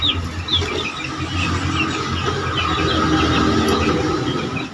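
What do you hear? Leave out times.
Aseel chickens: chicks peeping in quick, high runs of short chirps again and again, with some low clucking from the hens.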